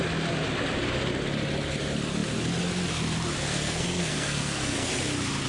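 Honda ATV engine running hard under load, its pitch rising and falling with the throttle, while the tyres spin and fling mud as the stuck quad is pushed through a deep mud hole.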